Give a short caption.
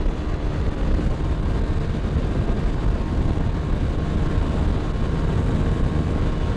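Heavy wind rush on the mic at highway speed over the steady drone of a bored-up Yamaha NMAX scooter engine, its speed slowly rising.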